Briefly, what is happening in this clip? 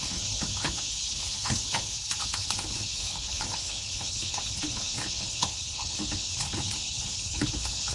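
Irregular plastic clicks and rattles from wiring connectors and the dashboard HVAC control panel being handled and unplugged.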